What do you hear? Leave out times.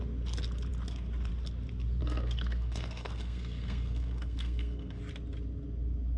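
A steady low engine drone runs throughout.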